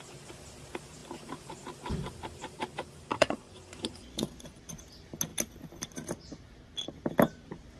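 Irregular clicks, taps and light scrapes of small metal parts being handled as the brass movement of a rusty pressure gauge is worked out of its steel case, with a dull knock about two seconds in and sharper clicks about three and seven seconds in.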